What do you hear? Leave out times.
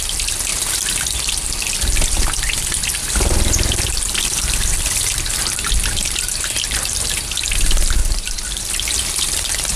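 Small birds bathing in a shallow pool, European goldfinches in moult.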